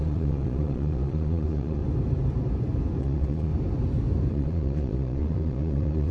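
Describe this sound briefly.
Steady low rumble of a jet airliner's engine and airflow noise, heard inside the passenger cabin in flight, with a faint steady hum on top.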